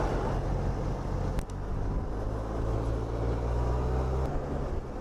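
Benelli TRK 502X parallel-twin motorcycle engine running under way, heard from the rider's position with road and wind noise. There is a louder rush at the start, and the engine note breaks briefly about one and a half seconds in and changes again about four and a half seconds in.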